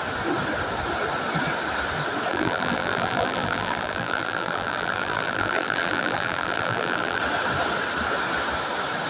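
Fast river water rushing steadily over rocks.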